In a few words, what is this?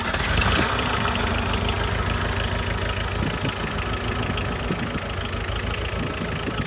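skid steer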